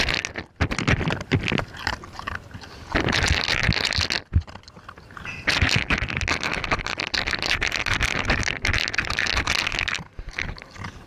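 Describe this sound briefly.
German Shepherd eating from a bowl right against a GoPro Hero3+ Black lying in it.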